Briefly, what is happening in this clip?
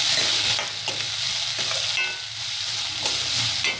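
Freshly added chopped onions sizzling in hot oil in a stainless steel kadai, stirred with a steel ladle that scrapes and clicks against the pan.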